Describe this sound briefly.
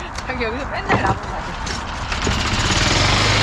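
Golf cart riding along a paved cart path.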